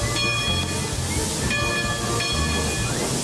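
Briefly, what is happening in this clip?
Climax geared steam locomotive heard from inside its cab: a loud, steady hiss of steam.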